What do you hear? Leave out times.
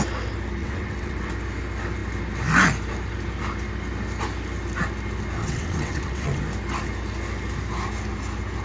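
A Blue Lacy dog and a raccoon in a fight, giving short harsh calls.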